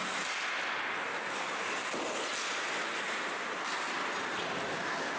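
Loud, steady din of an ice hockey rink during play: crowd noise mixed with the scrape and clatter of skates, sticks and puck on the ice.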